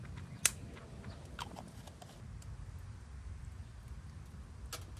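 Scattered sharp clicks and ticks over a low steady rumble, with one loud, sharp click about half a second in and a few more near the end.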